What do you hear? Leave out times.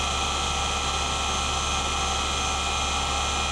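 Hitachi DK228A-65, a three-platter 4200 rpm 2.5-inch laptop hard drive, under a seek benchmark.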